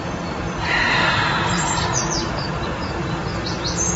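Garden birdsong: short high chirps about two seconds in, then a fast, high repeated trill starting near the end. A soft hiss of air comes about a second in.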